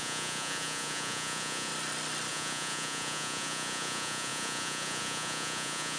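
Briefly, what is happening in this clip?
Generac 4000XL portable generator's engine running.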